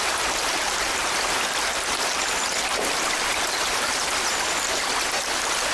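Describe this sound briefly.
Steady trickling of water circulating in a freshwater aquarium tank.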